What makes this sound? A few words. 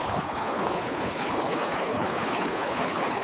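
noise effect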